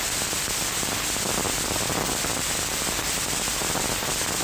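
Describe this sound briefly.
Steady hiss and static from an old film soundtrack, with no other sound standing out.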